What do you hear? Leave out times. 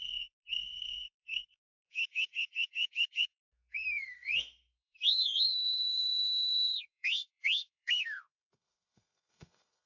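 Referee's whistle blown in a long, varied series of blasts: long steady blasts alternating with runs of short rapid toots.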